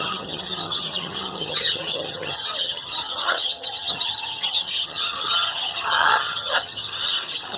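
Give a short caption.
Dense chatter of many caged birds.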